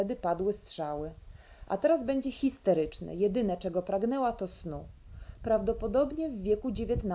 Каптаруны, Беларусь - Justyna Czechowska is reading on the panel discussion about translation
International open air forum Literature Intermarium
Jaciūnai, Lithuania